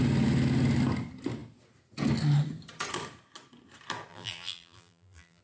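Industrial sewing machine stitching at speed for about a second, then stopping. Fabric handling and a few small snips of scissors trimming the thread follow.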